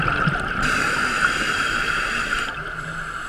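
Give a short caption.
Scuba diving regulator breathing heard underwater: a hissing inhale.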